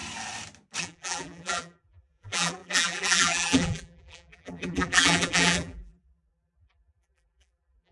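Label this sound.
impact driver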